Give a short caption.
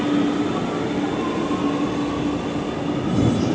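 Steady rumble of a train at a railway station, with a low hum that comes and goes.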